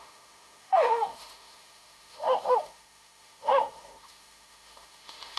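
A hunting dog barking in short single barks: a loud bark about a second in, a quieter double bark around two and a half seconds, and one more near four seconds. Faint rustling near the end.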